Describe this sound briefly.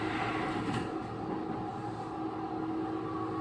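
Onboard running sound of a Chiba New Town Railway 9100 series WN-drive motor car under way on the rails.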